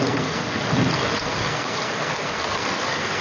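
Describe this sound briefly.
Steady heavy rain of a summer thunderstorm, with scattered sharp ticks of drops hitting nearby surfaces.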